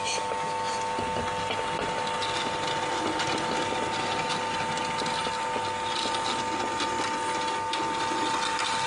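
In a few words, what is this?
model train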